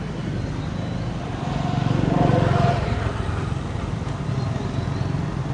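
A vehicle passing by, its sound building to a peak about two and a half seconds in and then fading, over steady outdoor background noise.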